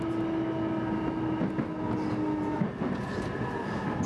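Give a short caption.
E233-3000 series electric train heard from inside a passenger car while running: a steady rumble of wheels on rail with a few light clacks.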